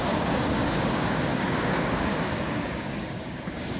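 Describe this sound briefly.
Ocean surf breaking on a sandy beach, with wind buffeting the microphone.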